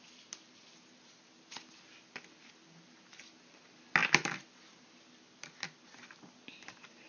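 Scattered light clicks and rustles of trading cards and hard plastic card cases being handled and sorted, with a louder clatter of clacks about four seconds in, over a faint steady hum.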